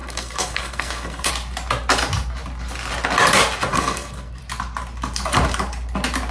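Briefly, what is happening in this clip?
Irregular clicks, taps and rustles of small skincare items and their packaging being handled.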